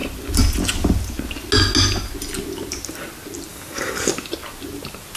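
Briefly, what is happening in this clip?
Metal fork and spoon clinking and scraping against a ceramic bowl of noodle soup in short, irregular clinks. Between the clinks come the sounds of slurping and chewing noodles.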